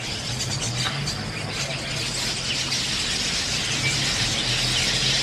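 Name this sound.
bird flock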